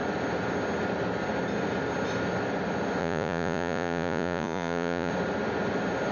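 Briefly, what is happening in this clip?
Steady, loud drone of a ship's engine room machinery running.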